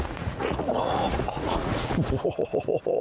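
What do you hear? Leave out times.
Rustling, shuffling and small clicks as a person climbs into the driver's seat of a Jaguar F-Type convertible and settles in.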